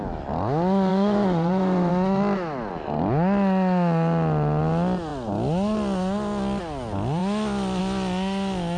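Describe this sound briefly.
Two-stroke chainsaw running.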